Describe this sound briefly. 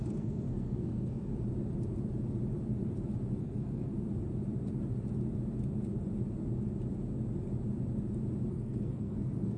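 Steady low roar of an airliner's cabin in flight, engine and airflow noise heard from a window seat, with a few faint clicks.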